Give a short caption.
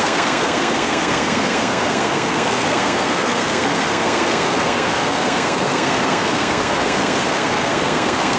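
Whitewater rapids rushing over a low waterfall between boulders: a loud, steady, unbroken rush of water.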